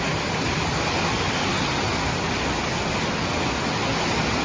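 Steady hiss of heavy rain pouring down, with no separate knocks or breaks.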